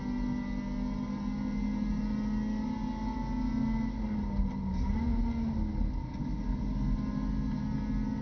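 Mazda MX-5 Cup race car's four-cylinder engine heard from inside the cockpit, running hard at high revs. About halfway through its note drops as the car brakes, rises briefly, then holds steady again.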